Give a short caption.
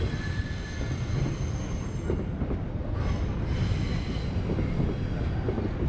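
Container freight trains passing close by: a steady rumble and clatter of the wagons.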